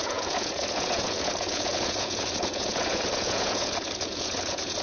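Rushing wind over the onboard microphone and mountain bike tyres rolling fast over a dirt forest track, loud and steady, with a constant patter of small clicks and rattles from the bike.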